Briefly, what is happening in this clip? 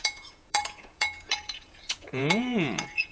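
A metal spoon clinking and scraping against a ceramic rice bowl in many quick, irregular taps while someone eats.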